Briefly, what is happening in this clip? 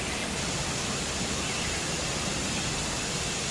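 Outdoor bush ambience: a steady background hiss with a faint steady high insect drone, and several short bird chirps spread through it.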